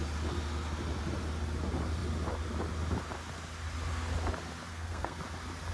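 Chevrolet Opala with its roof cut off, cruising steadily on a wet highway: a low engine drone under wind, rain and road noise in the open cabin.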